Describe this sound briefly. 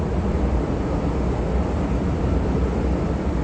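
MTR Island Line M-Train pulling out of an underground station.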